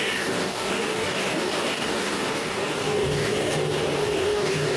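Electric motor and gears of a radio-controlled scale crawler truck whining as it drives over rough ground, growing stronger and steadier about three seconds in.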